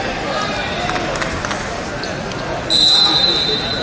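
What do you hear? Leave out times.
Large gym hall full of voices from coaches and spectators.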